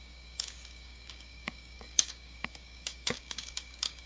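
Typing on a computer keyboard: irregular key clicks, a few scattered at first and coming quicker in the second half, over a faint steady hum.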